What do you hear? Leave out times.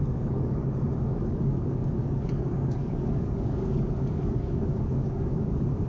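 Steady low cabin noise of a jet airliner in flight: engine and airflow rumble heard from inside the passenger cabin.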